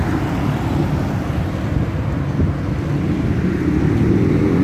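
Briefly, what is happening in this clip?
Street traffic: cars passing on a town road, the noise swelling and fading with each pass over a steady rumble.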